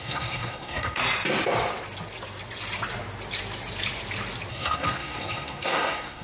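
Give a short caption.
Pots and dishes being hand-washed in a stainless steel sink: repeated clatters, knocks and scrapes of cookware against the sink over steadily running water.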